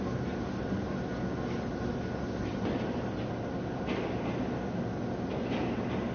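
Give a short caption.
Large CNC vertical turning lathe running, its chuck spinning a big steel separator drum: a steady mechanical drone with a low hum and light, scattered clicks.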